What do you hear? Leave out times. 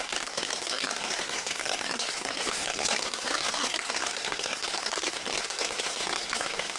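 Heavy rain falling steadily, a dense, even stream of drops striking a surface.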